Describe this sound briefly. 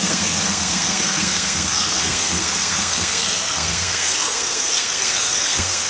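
Steady outdoor ambience in a planted aviary: an even high hiss.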